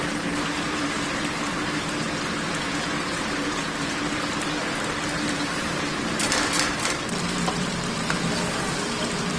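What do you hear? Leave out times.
Chicken pieces deep-frying in large woks of oil: a steady sizzling hiss with a steady low hum beneath it. A few metal clinks from tongs and a wire strainer.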